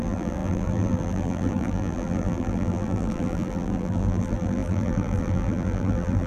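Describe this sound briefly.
Car engine and road noise heard from inside the cabin.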